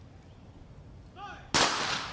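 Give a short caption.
One volley of a ceremonial rifle salute.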